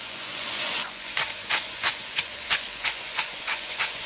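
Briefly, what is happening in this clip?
Vegetables hissing in a hot pan.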